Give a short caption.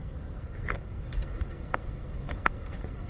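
Scattered knocks and a short scraping rustle on a small wooden boat as a rope is hauled in, over steady background noise.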